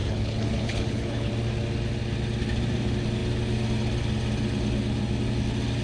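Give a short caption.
Petrol-engine inflation fan for a hot air balloon running steadily, ready to cold-inflate the envelope.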